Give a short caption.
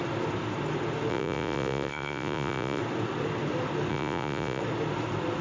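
Sweet potato slices frying in oil in a pan, a steady sizzle with a few brief taps and scrapes as a spatula turns them.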